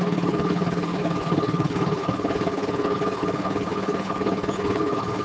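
CNY E900 computerized embroidery machine stitching a test design: its needle runs in fast, even strokes over a steady motor hum while the embroidery arm moves the hoop.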